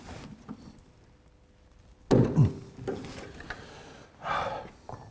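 One sharp metallic knock about two seconds in, followed by a few lighter knocks and scrapes: a makeshift hammer striking at a stuck split pin in a Land Rover track rod end to tap it out.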